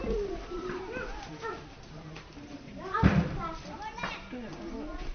ukhrul district Manipur, Indien - village square chingjeroj
village square chingjeroj at morning
[olympus ls1]